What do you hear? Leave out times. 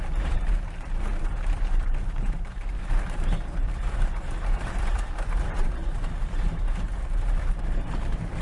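Vehicle engine running with a deep, uneven rumble.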